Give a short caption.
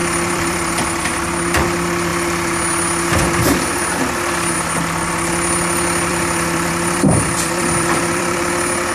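Mack LEU recycling truck's diesel engine idling steadily.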